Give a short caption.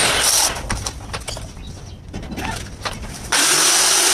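Handheld angle grinder grinding the edge of a green marble countertop slab, run in three long passes with short pauses between them. Each pass starts abruptly with a steady high whine over the grinding noise and ends with the motor winding down in falling pitch.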